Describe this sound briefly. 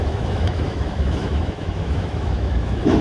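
Freight train cars rolling past at steady speed, a continuous low rumble of steel wheels on rail.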